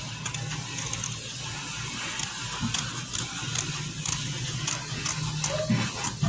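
Scissors snipping through thin green cardboard: a run of short, crisp blade snips starting a couple of seconds in and repeating irregularly as the circle is trimmed.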